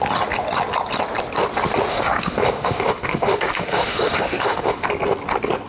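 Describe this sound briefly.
Close-miked chewing and biting of boneless chicken feet and Chinese glass noodles: wet, quick mouth sounds all through.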